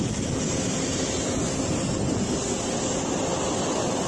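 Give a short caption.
Steady rushing roar from a burning industrial plant's fire and venting plumes, with a faint steady hum running through it.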